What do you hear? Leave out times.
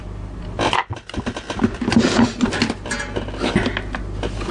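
Plastic vacuum-cleaner housing parts knocking and clicking together as the upper housing is handled and seated on the motor base: a string of short, irregular knocks.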